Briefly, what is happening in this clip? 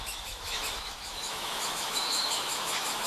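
Great spotted woodpeckers calling: a rapid, continuous run of short, high chirping notes, over a steady low rumble.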